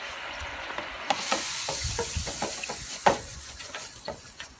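Chips deep-frying in oil at 170 °C in an electric deep fat fryer on their first fry: a steady sizzle with scattered crackles. The hiss gets brighter about a second in as the wire basket is lifted out of the oil, and there is one sharp click of metal about three seconds in.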